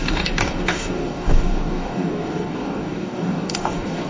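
Computer keyboard keystrokes: a quick run of key taps in the first second, a single tap around the middle, and a couple more near the end.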